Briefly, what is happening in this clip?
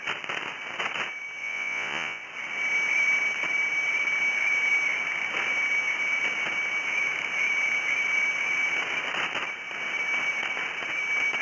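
Shortwave radiofax weather-chart signal from Bangkok's HSW64 station on 7395 kHz, received in single sideband: a steady high tone (the fax's white-level tone) over heavy static hiss. The signal briefly fades a few times.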